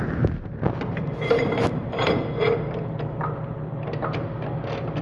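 Metal clicks, clunks and short scrapes as a metal lathe's quick-change tool post and three-jaw chuck are handled and adjusted by hand, over a steady low hum.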